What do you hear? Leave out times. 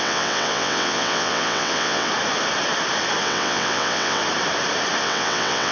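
Waterfall rushing steadily, a loud, even hiss of falling water that does not change.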